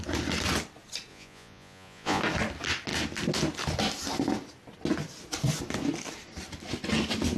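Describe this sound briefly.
Scissors cutting and tearing the packing tape on a cardboard shipping box.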